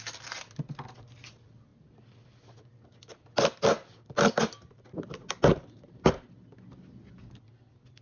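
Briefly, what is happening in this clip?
Crinkling plastic film being peeled and torn off imitation crab sticks and rice-cake packaging, in irregular rustling stretches. A few sharp knocks stand out.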